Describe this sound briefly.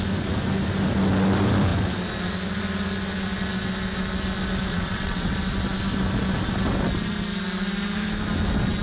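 DJI F450 quadcopter's electric motors and propellers heard from a camera mounted on its frame.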